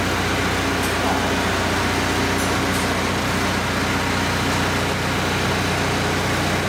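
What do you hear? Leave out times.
Caterpillar skid-steer loader's diesel engine running steadily under load as it pushes a heavy machine tool on its forks.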